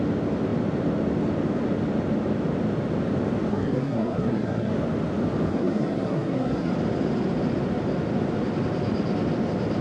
Soundscapes > Urban
St Nazaire-Industrial Bulk Port crane genereal
ambiance, boat, bulk, crane, dock, docks, engine, field-recording, harbour, industrial, industrie, port, Saint-Nazaire, ship, unload, work